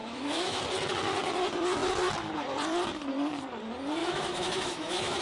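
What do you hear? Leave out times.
Audi RS5 with a swapped-in VR6 engine revving hard while doing burnouts, the tyres spinning.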